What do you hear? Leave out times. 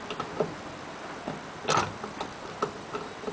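Hand screwdriver turning screws into the plastic laser cannon cover of a pinball machine: scattered light clicks and taps.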